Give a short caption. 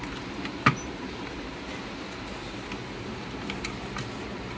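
Scattered small clicks and taps of a hand screwdriver and screws as the metal-core LED board is screwed into a plastic LED panel frame, over a steady background noise.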